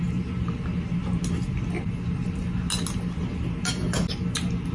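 Metal spoon and fork clinking against a ceramic soup bowl, a handful of sharp clinks that come more often and louder in the second half, over a steady low hum.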